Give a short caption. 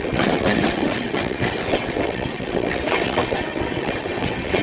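Two Indian Railways express trains running side by side at speed, heard from aboard one of them.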